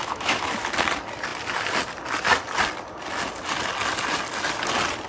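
Packaging crinkling and rustling irregularly as a part of the sander kit is handled and unwrapped.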